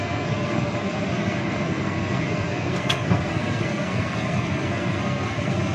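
Kitchen cooker-hood extractor fan running, a steady whooshing noise with a faint hum, over spice paste frying in a wok. A single brief click about two and a half seconds in.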